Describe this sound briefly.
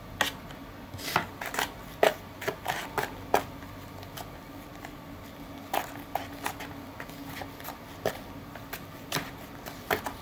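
A small plastic spoon stirring and whipping a foamy DIY candy mix in a plastic tray, with irregular clicks and taps of the spoon against the tray.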